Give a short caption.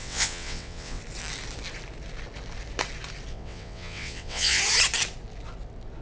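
Clear plastic wrapper being torn open and crinkled to free a plastic fork.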